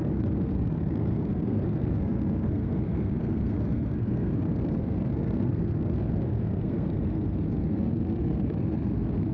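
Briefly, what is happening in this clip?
Jet airliner landing, heard from inside the cabin.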